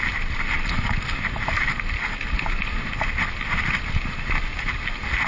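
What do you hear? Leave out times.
Mountain bike rolling fast downhill on a gravel trail: a steady rumble of tyres on grit with the bike rattling, sharp knocks at irregular intervals as it hits bumps, and wind on the microphone.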